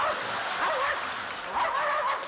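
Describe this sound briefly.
A man yelping and whimpering in short pitched cries, imitating a dog, with a theatre audience's noise behind him.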